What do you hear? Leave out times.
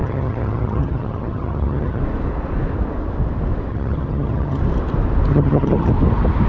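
Road traffic running steadily on a busy road alongside, with several cars swelling past and fading, under a low rumble of wind on a moving bicycle's microphone.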